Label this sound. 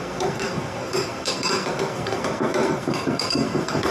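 spoon and bowl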